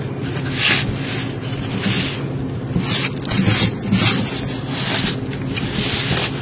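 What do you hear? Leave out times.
Hands kneading and squeezing damp homemade kinetic sand (sand mixed with cornstarch and oil) in a plastic tray: irregular gritty rubbing and squishing strokes, with a faint steady low hum beneath.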